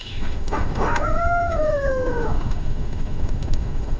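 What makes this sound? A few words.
footsteps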